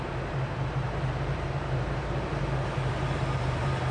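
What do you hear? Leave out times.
Approaching diesel-electric locomotives, an EMD SD70ACe and a GE ES44AC, working hard under full load to lift a long oil tank train up a steep grade.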